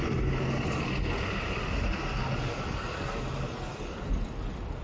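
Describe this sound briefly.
Road traffic.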